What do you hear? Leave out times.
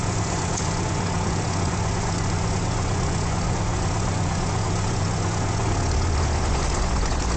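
Piper Archer's four-cylinder Lycoming O-360 engine and propeller during the pre-takeoff runup, heard from inside the cockpit.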